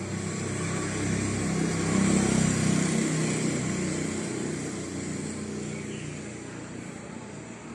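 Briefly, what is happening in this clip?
Motor vehicle engine noise.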